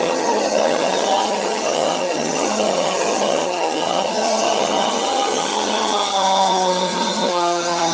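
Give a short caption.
Modified competition chainsaw running at high revs and cutting wood, its pitch wavering up and down again and again, with a steady low tone underneath.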